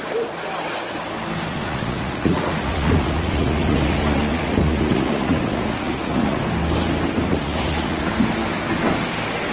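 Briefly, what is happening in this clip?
Motorboat engine running with a low hum that shifts in pitch a few times, over choppy sea water churning and splashing around the hull, with wind on the microphone. A few short splashes or knocks stand out.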